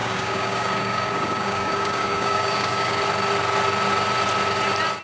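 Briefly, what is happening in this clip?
Gas-powered golf cart's small engine running steadily under way, with a steady whine over its hum.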